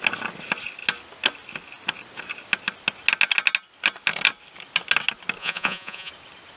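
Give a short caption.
Footsteps crunching through dry leaf litter and twigs: irregular sharp clicks and crackles.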